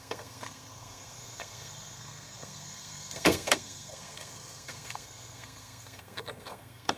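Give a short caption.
Pickup truck's door and hood latch being worked.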